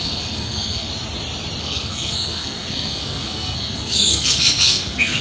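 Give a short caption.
Parrot calls.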